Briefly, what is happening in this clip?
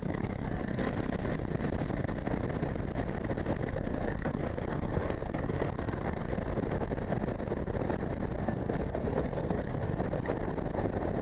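Motorcycle riding at road speed, heard from on the bike: a steady rush of wind over the microphone with the engine note underneath.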